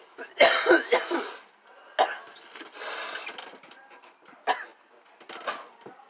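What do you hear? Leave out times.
A person coughing hard in rough fits.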